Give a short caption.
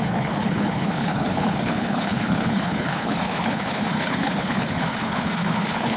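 A pack of racing karts with Briggs & Stratton Animal single-cylinder engines running together around a dirt oval, their engines blending into one steady drone.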